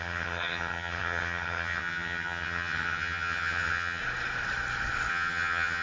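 Side-by-side UTV's engine running steadily while the machine sits wheel-deep in a muddy water hole, under a steady hiss. Its low engine note drops back in the middle and picks up again near the end.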